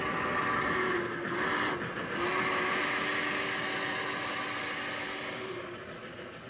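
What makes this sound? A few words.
model train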